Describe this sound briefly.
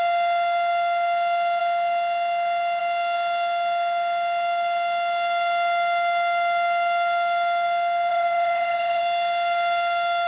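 Erick 2-horsepower mechanical fire siren sounding at full speed, holding one steady, unchanging pitch with strong overtones: the steady Alert signal.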